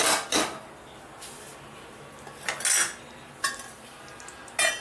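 Metal cookware clanking: a steel ladle knocked twice against a metal kadai, then further clinks as utensils and a stainless-steel lid are handled and set on the pan. The later clanks ring briefly.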